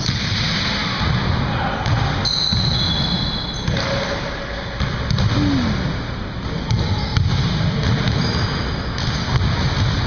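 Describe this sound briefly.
Basketball game in a large gym: a basketball bouncing on the hardwood floor and sneakers giving short high squeaks, with the hall's echo.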